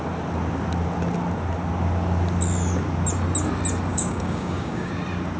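A steady low drone of urban background noise. Around the middle, a quick run of about five short, high chirps.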